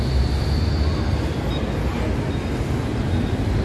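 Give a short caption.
Steady city traffic rumble.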